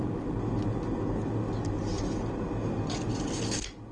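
Pencil scratching marks onto a wooden workpiece in short rasping strokes, once about two seconds in and again for most of a second near the end. Under it runs the steady drone of workshop machinery.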